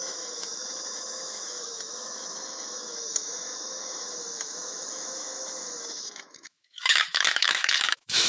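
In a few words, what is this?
TIG welder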